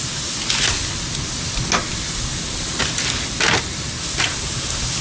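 A long meat fork clicking and scraping against a barrel smoker's grate and a foil pan as raw tri-tips are laid on the grate over the fire: several sharp clicks, the loudest about three and a half seconds in, over a steady low rumble.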